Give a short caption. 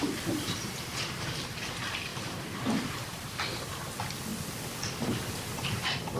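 A recorded 911 phone call played back over courtroom speakers.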